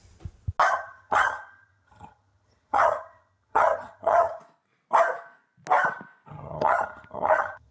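A small dog barking, about nine sharp barks in a row, spaced roughly half a second to a second apart.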